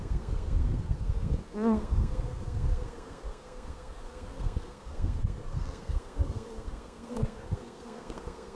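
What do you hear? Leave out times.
Honeybees buzzing at the hive entrance: a steady hum of many wings.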